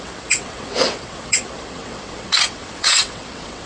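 A few light clicks from an iPhone being handled, then two short camera-shutter sounds about half a second apart as a long-exposure camera app takes its picture.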